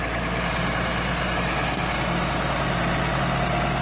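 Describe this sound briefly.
Six-cylinder diesel engine of a 2011 New Holland T6050 tractor running steadily.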